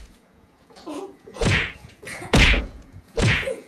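A boy's punches landing on another child's body: a series of dull thumps and smacks, about four within a few seconds.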